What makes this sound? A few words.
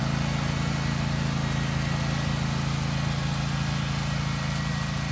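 riding mower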